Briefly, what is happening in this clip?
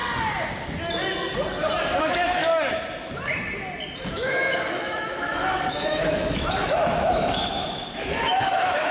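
Basketball game in a large sports hall: a ball bouncing on the hardwood floor, sneakers squeaking, and players and spectators calling out.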